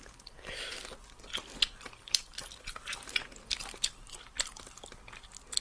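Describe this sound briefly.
Close-miked eating of cooked crayfish: irregular crunching and crackling as the shells are bitten, mixed with chewing, keeps on without a break.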